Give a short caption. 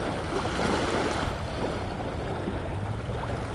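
Small waves washing onto a lakeshore beach.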